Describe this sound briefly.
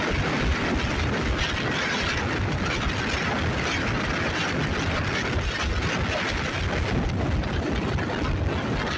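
Thai State Railway Alstom diesel-electric locomotive running steadily under way, its engine and the wheels on the rails heard from the carriage coupled right behind it.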